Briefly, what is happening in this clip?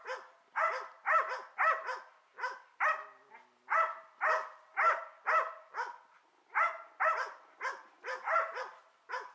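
Segugio Maremmano hounds barking at bay (abbaio a fermo), the steady repeated barking that tells the hunter the quarry is held at a standstill.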